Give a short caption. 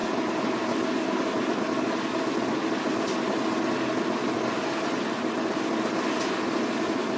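Steady engine drone of the SLJ900/32 mobile bridge erecting machine's diesel power unit, running at a constant pitch.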